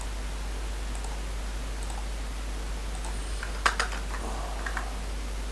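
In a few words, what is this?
computer keyboard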